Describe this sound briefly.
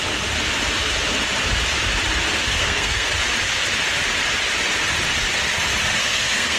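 Steady rushing hiss of a model freight train's cars rolling along the track close by.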